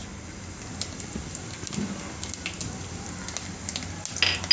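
Cumin seeds frying in hot oil in a kadhai: a steady faint sizzle with scattered small crackles and pops. Near the end come a couple of louder sharp clicks with a brief ringing tone.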